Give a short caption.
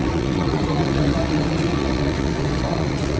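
Electric commuter train giving off a steady low electrical hum, with a few faint steady tones above it.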